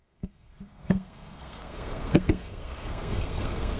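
Handling knocks on a chest-worn camera, about six sharp bumps in the first few seconds, as hands and a spinning reel knock against it while a fish is being reeled in. Wind rush on the microphone and river noise build up through the rest.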